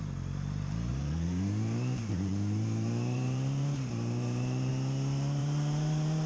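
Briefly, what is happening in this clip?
Motorcycle engine idling steadily.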